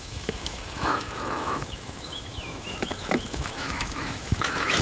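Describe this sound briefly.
Insects chirring steadily in long summer grass.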